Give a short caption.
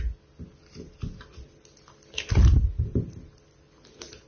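Slime being squeezed and kneaded by hand: an irregular run of sticky clicks and pops.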